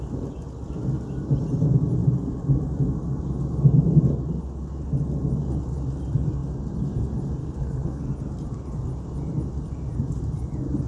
Sound effects > Natural elements and explosions
THUN-Samsung Galaxy Smartphone, CU Thunder, Rumbles, Distant Fire Truck Siren Nicholas Judy TDC
Thunder rumbles with fire truck siren wailing in distance.
fire-truck, rumble, siren